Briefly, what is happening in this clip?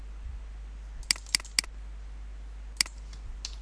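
Scattered clicks of a computer keyboard and mouse, single and in small quick groups, over a steady low hum.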